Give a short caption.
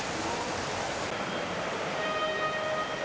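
Hornby tinplate O gauge model trains running on three-rail tinplate track, a steady running noise.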